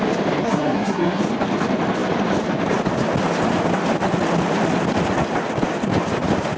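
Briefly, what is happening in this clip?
Ok22-31 steam locomotive running at speed, heard from inside the cab: a steady loud rush with a quick, regular beat of exhaust and wheel noise.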